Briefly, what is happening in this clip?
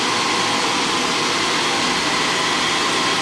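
Water rushing steadily from a micro hydro plant's tailrace outflow.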